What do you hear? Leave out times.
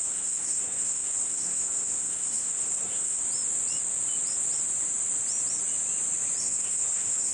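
Steady high-pitched drone of insects.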